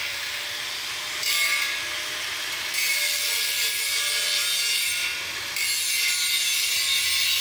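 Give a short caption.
Handheld angle grinder grinding a steel frame, a steady high grinding noise that dips briefly several times as the disc eases off the metal.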